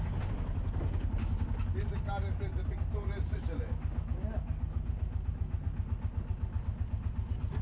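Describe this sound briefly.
Small engine of a motorised three-wheeled tuk tuk running steadily under way, a low, rapidly pulsing putter heard from the passenger seat of the open cab.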